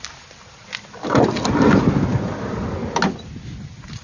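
Sliding side door of a Volkswagen Caddy van being opened by hand. A sharp clunk comes as the handle releases, about one and a half seconds in, then the door rolls back along its runner and gives a second knock near the end as it stops open.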